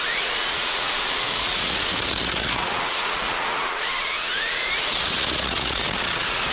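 Kyosho Inferno GT RC car driving, heard from a microphone mounted on the car: a loud, steady rush of tyre, drivetrain and wind noise. Through it, the whine of the Novak HV Pro 5.5 brushless motor rises and falls several times as the car speeds up and slows through turns.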